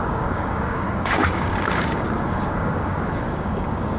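A short splash about one and a half seconds in, as a largemouth bass drops back into the lake, over a steady hiss of wind and water.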